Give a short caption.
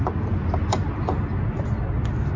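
A few sharp clicks as a Phillips screwdriver seats on and turns a screw in a plastic air-filter box.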